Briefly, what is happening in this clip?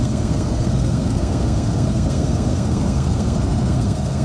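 Helicopter engine and rotors running steadily, heard from inside the cabin: an even, loud low drone with a faint steady high whine over it.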